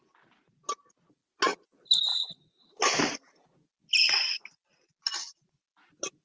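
Badminton drill in a sports hall: sharp racket hits on the shuttlecock and squeaks of shoes on the court floor, about seven short separate sounds roughly a second apart with silence between them.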